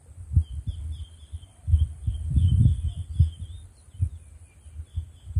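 Wind buffeting the microphone in uneven gusts, strongest in the middle. Over it a bird chirps in quick runs of short high notes, and a steady high insect drone runs underneath.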